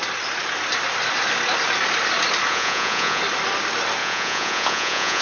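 A fast mountain river rushing steadily.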